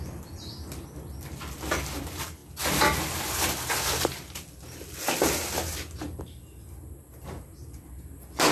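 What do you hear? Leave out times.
Parts of a flat-packed dish drainage rack being handled in their cardboard box: irregular rustling and scraping of cardboard and plastic, with knocks from the frame pieces.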